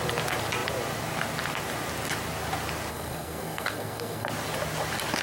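Scattered light clicks and ticks from someone moving about and handling the camera, irregular, with a quick run of them near the end, over a faint steady low hum.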